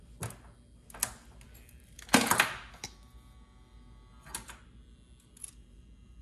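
Scattered clicks and knocks of small plastic and metal toothbrush parts and pliers being handled on a desk, with a louder clattering rattle about two seconds in.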